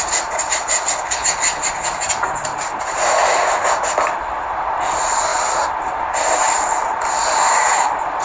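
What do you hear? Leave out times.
Paintbrush bristles scrubbing wet acrylic paint across paper in quick short strokes: a soft, continuous rubbing and scratching.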